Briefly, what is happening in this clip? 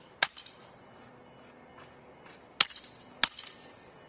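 Hand post pounder striking the top of a metal greenhouse corner post as it is driven into the ground: eight sharp metallic clangs, each with a short ring, coming as one hit, a run of four, a pair.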